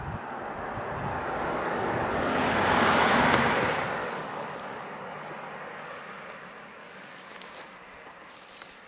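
A vehicle driving past: a rush of noise swells to its loudest about two and a half seconds in, then fades away slowly.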